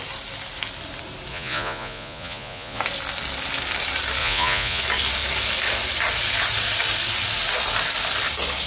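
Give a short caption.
Chopped onion and green chillies sizzling in hot oil in a steel kadai, with a steel ladle scraping and clicking against the pan as it is stirred.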